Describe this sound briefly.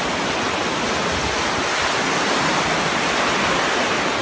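Ocean surf washing onto a beach: a steady rush of wave noise.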